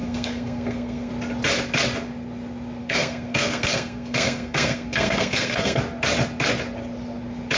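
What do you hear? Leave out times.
Typewriter keys striking in quick bursts of typing.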